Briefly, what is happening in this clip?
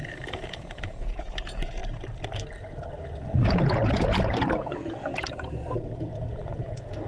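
Scuba regulator breathing heard underwater.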